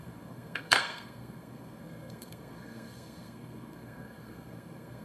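Fly-tying scissors snipping the wire tag end at the hook of a brassie fly: a small click, then one sharp snip about half a second in, over a steady low hum.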